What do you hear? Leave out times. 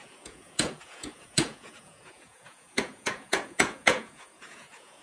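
Claw hammer striking a steel rod clamped in a bench vise.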